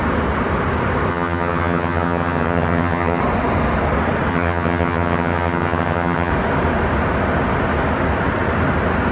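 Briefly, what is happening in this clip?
Steady cabin noise of an Airbus A321 airliner in flight: an even, loud rushing roar from the engines and air streaming past the fuselage.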